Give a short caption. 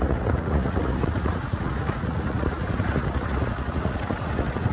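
Motorcycle engines with a steady rush of stream water.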